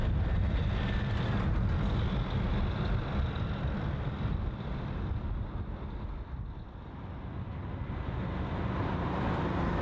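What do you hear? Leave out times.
Scania R-series truck's diesel engine pulling away and accelerating.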